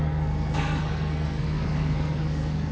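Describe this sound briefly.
Twin-spindle CNC router running with a steady machine hum.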